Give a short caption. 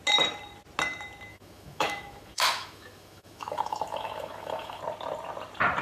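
Ice cubes dropped into a stemless drinking glass, five sharp clinks with the glass ringing after each.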